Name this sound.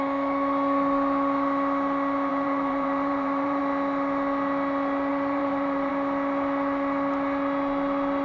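heat gun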